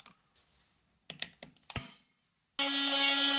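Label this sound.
multi-tool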